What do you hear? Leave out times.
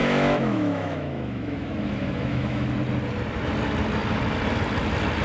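Gas-engined 4x4 pickup pulling truck running flat out under load.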